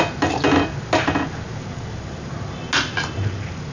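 Metal spoon stirring jaggery into water in a metal pot, clinking and scraping against the pot several times in the first second and a half, with one more clink about three seconds in. The jaggery is being dissolved to make syrup.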